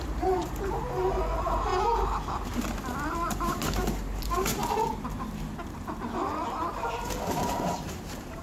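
Chickens clucking: a run of short, repeated low calls, with a few sharp clicks in between.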